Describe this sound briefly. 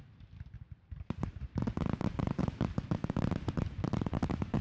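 Aerial fireworks going off.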